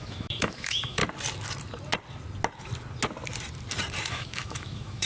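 Meat cleaver chopping roast pork on a round wooden chopping block: about seven sharp chops at uneven intervals, most of them in the first half, with one more near the end.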